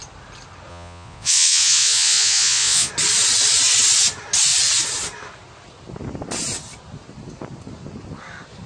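QTech airless paint sprayer's gun with a 517 tip hissing as it atomises smooth masonry paint onto a wall. It sprays in three long bursts with two brief pauses between them, then one short, fainter burst a little later.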